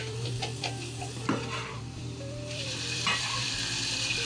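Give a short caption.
Onions and garlic sizzling as they sauté in a hot saucepan, with a few sharp taps in between.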